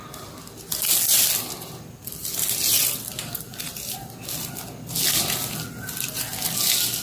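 Dry strips rustling and crinkling as hands twist them into a spinning-top whip cord, in about five short bursts, the loudest about half a second in.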